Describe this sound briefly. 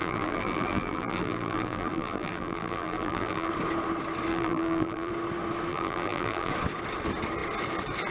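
Road bicycle riding along a paved road.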